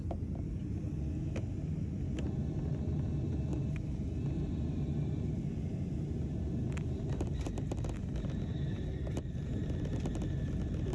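Steady loud low rumble of a moving vehicle, with scattered light clicks and ticks, a cluster of them about two-thirds of the way through.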